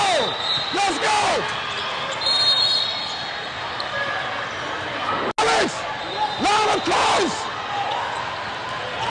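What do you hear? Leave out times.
A basketball bouncing on a hardwood court during a game, with sharp bounces at irregular intervals, over the steady chatter of a crowd echoing in a large hall.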